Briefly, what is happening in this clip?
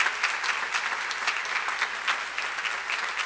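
Audience applauding: many hands clapping densely.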